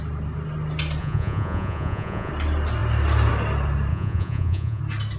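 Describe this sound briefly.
Clothes hangers clicking and clattering against one another and the drying rack as clothes are hung: a scatter of sharp irregular clicks over a low steady hum.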